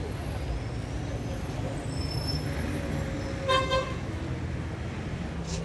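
A vehicle horn gives one short toot about three and a half seconds in, over a steady low rumble of street traffic.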